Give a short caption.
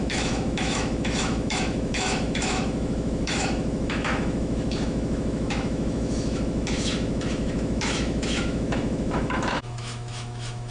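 Hand file rasping across a small 4140 steel wedge in repeated even push strokes as its taper is trued up, over a steady low hum.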